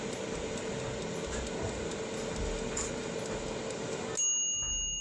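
Tefal Easy Fry Compact air fryer running: a steady fan whirr with a held hum. About four and a half seconds in, the fan cuts off and the mechanical timer's bell dings and rings on, signalling that the cooking time is up.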